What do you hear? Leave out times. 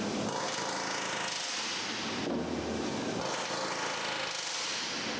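Loud, continuous workshop machine noise with rapid pneumatic hammering.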